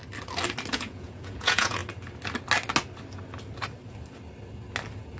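Thin plastic film crinkling and crackling as it is peeled off a plastic tofu tray, in irregular sharp crackles with several louder ones.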